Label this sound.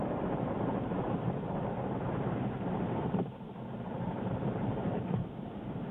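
car wash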